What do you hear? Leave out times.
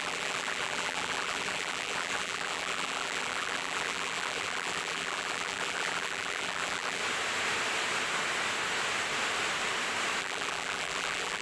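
Steady, loud rushing noise.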